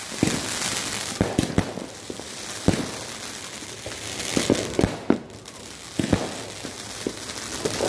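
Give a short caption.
Multi-shot fireworks cake firing shot after shot: a continuous run of launch thumps and sharp bursting bangs.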